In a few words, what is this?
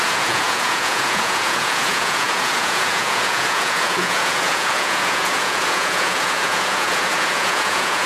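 water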